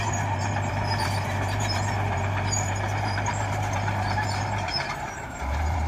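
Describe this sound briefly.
Komatsu D63E bulldozer's diesel engine running steadily under work.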